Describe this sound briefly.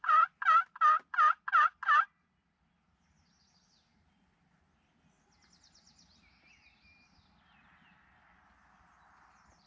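Turkey calls.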